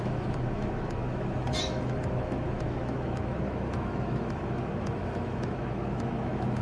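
Elevator car in motion: a steady low hum and rumble, with a brief rustle about one and a half seconds in.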